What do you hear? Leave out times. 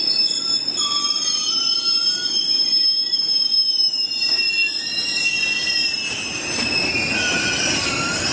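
Freight train of tank wagons rolling slowly through the station tracks on a shunting move, its wheels squealing in several high, wavering tones over a low rumble. The sound fades gradually as the train draws away.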